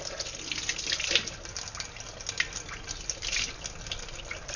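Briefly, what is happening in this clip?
Kitchen tap running steadily into a sink, water splashing with many small irregular splashes and drips.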